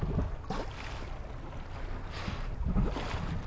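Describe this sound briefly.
Wind buffeting the microphone over a low rumble, with water sloshing and splashing against a small boat's hull in several short rushes.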